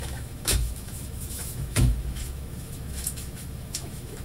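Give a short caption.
Baseball trading cards being sorted by hand and set down onto stacks on a tabletop.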